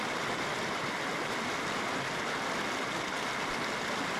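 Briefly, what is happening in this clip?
Shallow, rocky stream flowing over stones in riffles: a steady, even rush of water.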